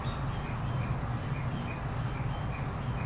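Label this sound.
signal tone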